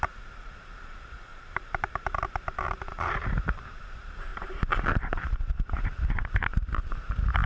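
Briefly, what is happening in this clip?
Whitewater rapids of a river in spate rushing steadily.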